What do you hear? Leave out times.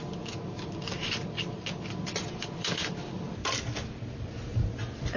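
Scattered small clicks and taps of acrylic cutting plates, a metal die and cardstock being handled and fed through a manual die-cutting machine.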